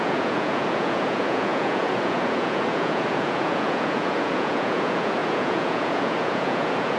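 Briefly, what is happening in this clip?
Steady hiss of an FM radio receiver with its squelch open on the ISS downlink frequency, 145.800 MHz, with no SSTV tones coming through: only noise is being received.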